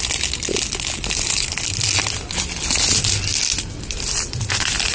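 Irregular crunching and crackling of dry broken shells underfoot on a shell-covered bank, sharpest about three and a half seconds in.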